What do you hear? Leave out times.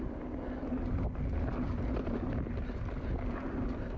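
Mountain bike riding along a rough dirt trail: wind buffeting the on-bike camera's microphone over the rolling of knobby tyres on gravel, with a steady hum underneath and a few sharp knocks from bumps in the trail.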